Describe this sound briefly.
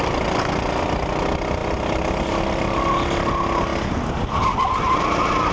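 Go-kart engine running under throttle with wind buffeting the onboard camera, its pitch rising and falling through the corners.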